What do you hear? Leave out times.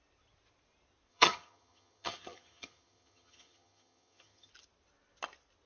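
A small axe chopping and splitting firewood on a wooden chopping block.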